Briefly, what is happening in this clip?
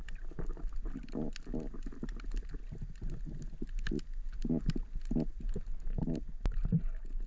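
Underwater sound picked up by a camera below the surface: muffled water movement and gurgling with scattered small clicks and knocks.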